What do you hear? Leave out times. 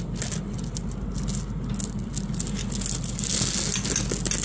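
Strands of faceted glass crystal beads on gold-tone linked chain clicking and rattling against each other as they are handled by hand.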